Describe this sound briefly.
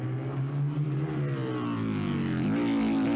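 Harley-Davidson XR-750 motorcycle engine running hard at high revs on the run-up to a jump.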